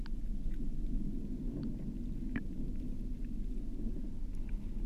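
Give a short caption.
Low, steady underwater rumble of water surging over a shallow sandy seabed, heard through a camera housing, with scattered sharp clicks.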